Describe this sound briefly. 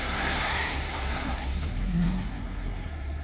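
A heavy vehicle engine running with a steady low rumble.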